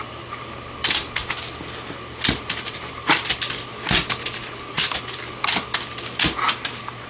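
Sharp, irregular clicks and taps as a hand flicks and pushes a crumpled foil ball around the floor of a box, coming in quick clusters from about half a second in until near the end.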